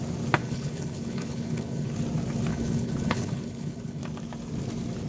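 Salmon pieces sizzling and crackling in the open flames of a smoker grill that has caught fire, with a few sharp pops and a steady low hum underneath. The grill overheated far past its 180°F setting and the fish is burning.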